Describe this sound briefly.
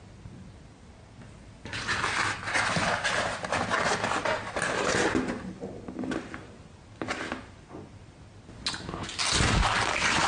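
Crunching and crackling of a cardboard pizza box and pizza being bitten and chewed.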